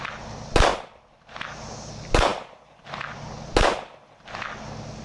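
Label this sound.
pistol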